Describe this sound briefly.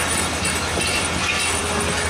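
Passenger coaches of the Millat Express rolling past as the train pulls out: a steady rumble of wheels on rail, broken by sharp clicks.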